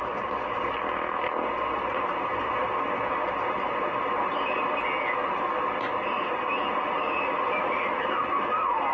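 Shortwave amateur-radio receiver audio on the 20-metre band while being tuned: steady band hiss with faint whistling tones sliding past as the tuning moves through signals. A single sharp click comes about six seconds in.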